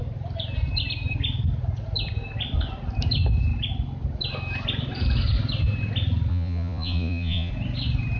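A bird calling over and over, short high calls that each dip in pitch and rise again, about two a second, over a steady low rumble.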